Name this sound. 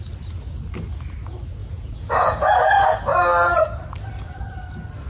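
rooster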